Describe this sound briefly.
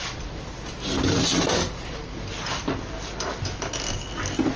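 Speaker cabinet being turned around and shifted by hand.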